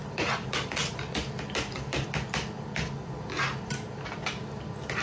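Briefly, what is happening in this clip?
Metal spoons clicking and scraping against plates while two people eat rice quickly, with chewing and lip-smacking.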